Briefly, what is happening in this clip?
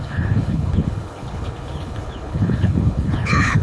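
Crows cawing.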